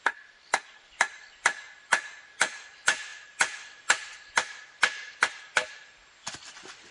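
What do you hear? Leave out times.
Machete chopping into a green bamboo pole.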